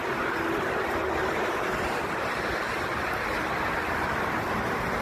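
Jet airliner engines running at taxi power some way off: a steady roar with a faint steady hum in it, mixed with wind buffeting the microphone.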